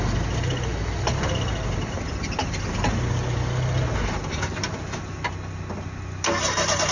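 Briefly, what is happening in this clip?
Old flatfender Jeep engine running at low revs.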